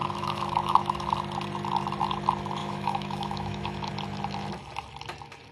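Automatic coffee machine dispensing: its pump hums steadily while liquid pours out, and it stops about five seconds in. A short knock follows near the end.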